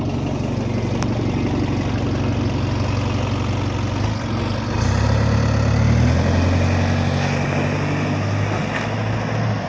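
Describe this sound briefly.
Single-deck bus SOE36's diesel engine idling at the stop.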